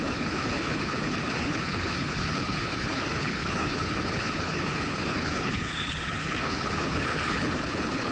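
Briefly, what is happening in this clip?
Motorcycle riding along at a steady speed.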